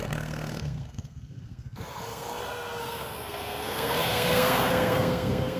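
A side-by-side UTV engine running as it churns through deep snow. About one and a half seconds in, it gives way to a Toyota Land Cruiser 100-series SUV ploughing through deep snow: engine revving under load with a steady whine and a hiss of thrown snow that swells to its loudest about halfway, then eases off.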